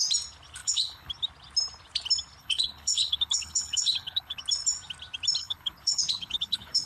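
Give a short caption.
European goldfinch singing: a rapid, tinkling run of high twitters and trills, going on in long phrases with a couple of short breaks.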